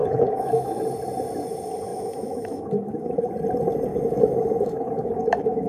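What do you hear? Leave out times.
Muffled underwater sound heard through a camera's waterproof housing: water noise with a scuba diver's regulator breathing and bubbles, rising and falling irregularly, and a few faint clicks.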